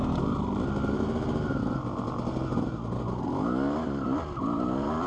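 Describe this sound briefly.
Honda CR250R single-cylinder two-stroke motocross engine under way, heard from on the bike.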